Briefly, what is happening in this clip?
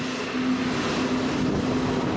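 City street traffic: vehicles passing.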